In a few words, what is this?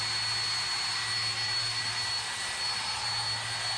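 power tool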